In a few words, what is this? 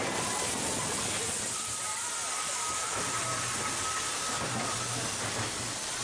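roller coaster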